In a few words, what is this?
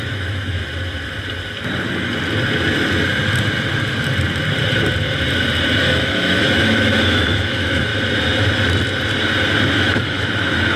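car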